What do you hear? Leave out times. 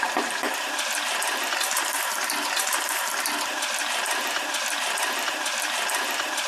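Spring rolls deep-frying in a saucepan of hot vegetable oil, a steady sizzle with fine crackling throughout.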